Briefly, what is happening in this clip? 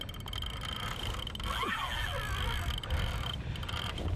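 Large spinning reel working under load while a hooked sturgeon pulls: a high whine from the drag giving line, which breaks off and comes back, with fast runs of ratcheting clicks. Low wind rumble underneath.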